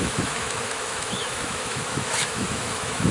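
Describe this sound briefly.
Many honeybees buzzing in the air around a colony being opened up in a wall: a steady hum, with a few knocks and scrapes as pieces of siding are pried off and handled.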